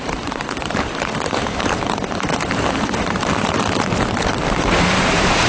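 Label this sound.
rain and surf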